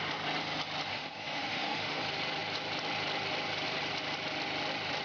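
Freshly rebuilt Jawa 638 two-stroke twin engine idling steadily at about 1500 rpm, puttering quietly and evenly.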